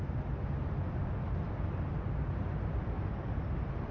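Steady low rumble of city traffic with a broad, even hiss, no distinct events.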